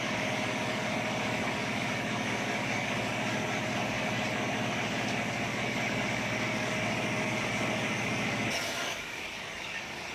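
Forklift engine running steadily with a fast low throb. About eight and a half seconds in it cuts off abruptly, giving way to the quieter, even sound of a sawmill bandsaw cutting an acacia log.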